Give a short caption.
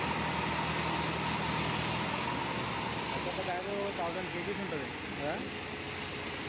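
Diesel engine of an Escorts HY12 pick-and-carry crane running, its speed stepping up and down several times as it lifts a bulk bag.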